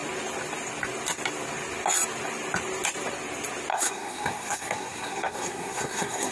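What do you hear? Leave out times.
Chinese cleaver knocking on a wooden cutting board while crushing and chopping garlic cloves.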